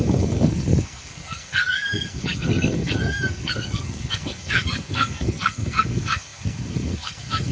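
A run of short, repeated animal calls, something like honks, starting about one and a half seconds in, over loud, irregular low rumbling on the microphone.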